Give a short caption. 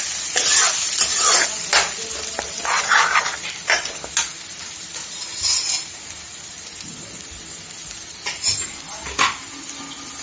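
Steel ladle stirring and scraping a thick masala paste that sizzles in a kadai, with sharp clicks of the ladle against the pan.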